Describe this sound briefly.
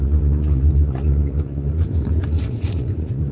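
Steady low rumble under faint, scattered rustles and snaps of leafy vegetables being handled and picked by gloved hands.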